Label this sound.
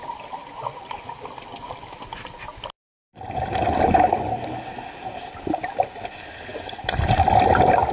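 diver bubbles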